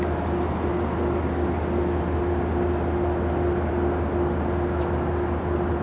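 Steady mechanical drone: a constant low hum with one steady held tone above it. A few faint short high chirps come through near the middle and end.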